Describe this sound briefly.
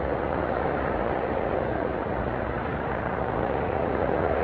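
Police helicopter circling overhead: a steady rotor and engine drone with a faint held whine, swelling and easing a little in loudness as it moves around.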